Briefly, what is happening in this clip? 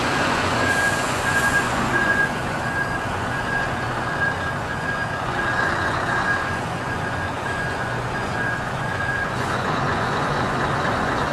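Scania R620 V8 diesel engine running steadily as the hook-lift truck manoeuvres.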